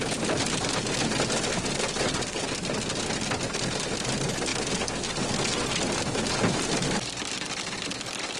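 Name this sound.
hail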